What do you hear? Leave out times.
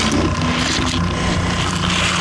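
Boat motor running steadily at a low idle.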